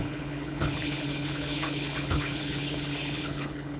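Kitchen faucet turned on with a click and left running for about three seconds before it is shut off, over a steady low hum.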